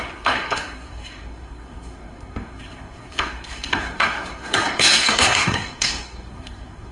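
Wooden spoon rattling and knocking against a metal cabinet-drawer handle as a cat paws at it, in scattered bursts of clatter. The loudest flurry comes just after four and a half seconds in, as the spoon is knocked off the handle.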